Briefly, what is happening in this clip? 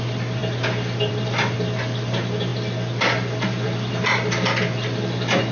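Irregular clicks and taps from an aquarium siphon gravel-vacuum tube worked through the sand and rock of a reef tank, with grains knocking inside the tube.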